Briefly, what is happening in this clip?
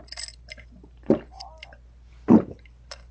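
Close-miked eating of spicy braised giant abalone and seafood: wet chewing with many short crunching clicks as the firm abalone, bean sprouts and sea squirts are chewed.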